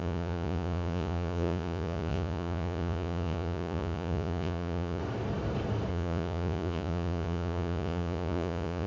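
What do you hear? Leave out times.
Steady low rumble of a running vehicle and storm wind heard from inside the cab.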